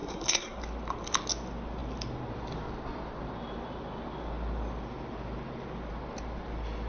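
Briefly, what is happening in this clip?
Eating sounds of rice and curry mixed and eaten by hand, over a steady low hum. There are a few sharp crunches of a papad being broken and bitten.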